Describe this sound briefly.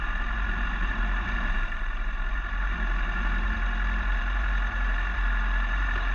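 Suzuki GSX-R sport bike's inline-four engine idling steadily, heard close up through the bike-mounted camera.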